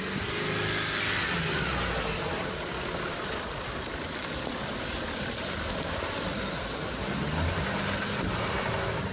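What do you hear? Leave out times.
Off-road SUV's engine, a Nissan Patrol, running under load as it drives through tall grass and up a grassy bank, the revs rising and falling.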